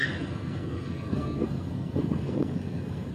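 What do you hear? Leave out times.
Chevrolet Impala's 3.6 L LFX V6, fitted with Magnaflow catalytic converters and cat-back exhaust, running at low speed with a steady low exhaust rumble.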